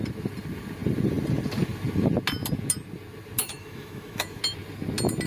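Sharp metal clinks, about seven in the second half, as a socket and wrench knock against steel fuel-injection lines and fittings on a diesel engine, over a steady low rumble.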